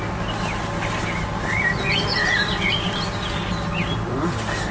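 A songbird chirping and twittering in short quick notes, busiest in the middle, over a steady low hum of honeybees flying around the hives.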